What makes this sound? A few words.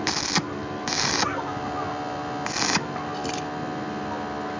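arc welder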